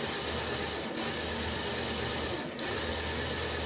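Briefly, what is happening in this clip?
A salvaged electric winch motor, fitted in place of the engine on an MTD yard tractor and fed 12 volts, running steadily and turning the tractor's drivetrain. It is a loud, continuous motor-and-gear whir that dips for a moment a few times.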